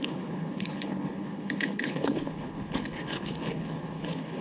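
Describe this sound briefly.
Fillet knife cutting through a sockeye salmon behind the head and along the backbone, crunching and scraping as the blade passes through bone.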